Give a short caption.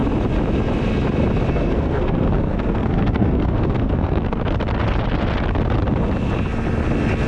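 Outboard speed boat running at speed, a steady engine drone mixed with heavy wind buffeting the microphone.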